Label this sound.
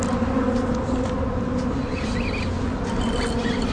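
traffic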